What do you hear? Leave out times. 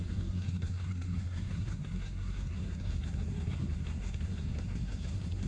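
Engine of a 1965 Shelby GT350 tribute idling steadily through its side-exit exhaust.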